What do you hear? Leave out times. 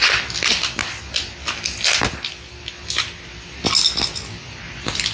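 Irregular sharp clicks and taps of small parts and hand tools being handled.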